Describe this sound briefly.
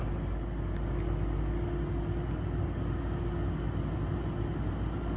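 Caterpillar 6050 face shovel's twin 12-cylinder diesel engines running as the machine crawls forward, its steel crawler tracks clanking and grinding over the tarmac.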